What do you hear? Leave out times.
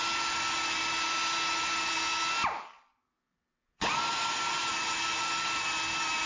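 Air-powered die grinder whining at high speed as its bit cuts into the cast-iron intake port of a Big Block Chevy oval port cylinder head. The pitch sags slightly under load, and the cutting is slow going. It runs in four stretches and stops abruptly between them.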